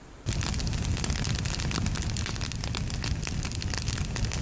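Wood campfire crackling: a dense, irregular run of sharp pops and snaps over a low hiss, starting abruptly about half a second in.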